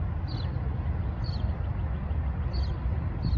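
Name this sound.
bird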